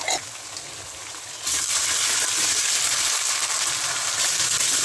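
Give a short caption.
Garlic and ginger paste sizzling in hot oil in a karahi while a spoon stirs and scrapes against the pan. Later, chicken pieces fry and are stirred, with sharp clicks and scrapes of the spoon.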